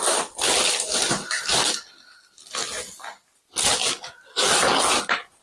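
Plastic grocery bags and food packaging crinkling and rustling in several short bursts with pauses between them, as the shopping is handled.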